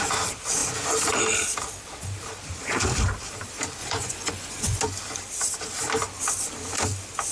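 Sewer inspection camera being pushed down a drain line: its push cable and head scraping and knocking, giving scattered irregular clicks and knocks over a low steady hum.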